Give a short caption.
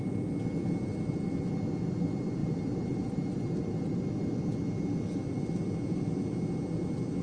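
Steady drone of an airliner's engines and rushing air heard inside the passenger cabin during the descent to land.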